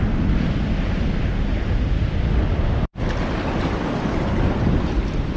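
Ocean surf washing, with wind buffeting the microphone as a steady low rumble. The sound cuts out for a split second a little over halfway through.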